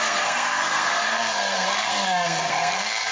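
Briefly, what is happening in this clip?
A Volkswagen Golf Mk1 slalom car's engine is revved hard and let off again in quick repeated surges, its pitch rising and falling as the car weaves through the cones.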